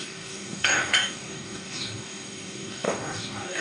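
Dishes clinking as a ceramic plate and an aluminium cooking pot are handled: two sharp, ringing clinks about a second in and another knock near the end.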